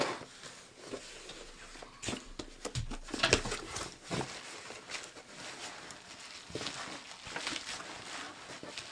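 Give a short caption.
A cardboard shipping box being opened and a replacement laptop screen unpacked from its bubble-wrap packing.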